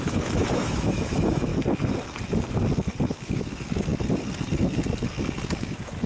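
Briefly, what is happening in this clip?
Mountain bike riding down a dirt singletrack: constant wind buffeting on the camera microphone over the rumble of knobby tyres on dirt, with small clicks and rattles from the bike over bumps.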